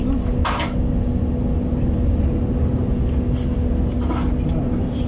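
Metal clinks from the rocker arms and valve gear of a Mercedes-Benz Actros truck's diesel cylinder head being handled by hand, one sharp clink less than a second in and a few fainter ones after, over a steady low hum.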